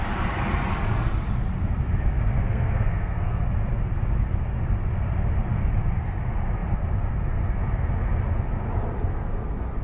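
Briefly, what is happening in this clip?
Two F-15 fighter jets' twin engines at takeoff power.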